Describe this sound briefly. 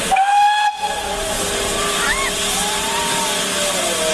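GWR Hall class steam locomotive No. 4930 standing with a steady hiss of steam.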